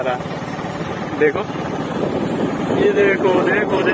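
Motorcycle engine running steadily on the move, a low pulsing drone, with a man's voice yelling in long, wavering calls at the start and again near the end.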